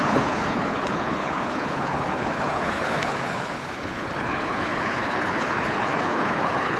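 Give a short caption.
Road traffic noise, a rush of passing vehicles that swells and eases.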